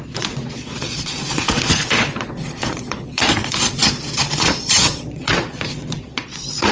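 Paper and pencil being handled and shifted on a table: irregular light taps, scrapes and rustles.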